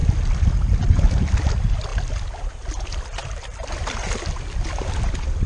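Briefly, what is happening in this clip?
Wind buffeting the microphone, a low rumble that swells and dips unevenly.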